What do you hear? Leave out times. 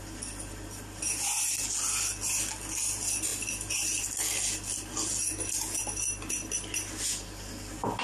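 Granulated sugar poured from a drinking glass onto butter in a glazed clay bowl, heard as several short, sandy, hissing pours.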